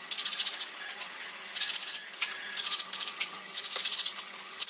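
Sandpaper rubbed quickly back and forth over the ends of thin steel rods to scuff their surface, in about five short bursts of rapid strokes with brief pauses between.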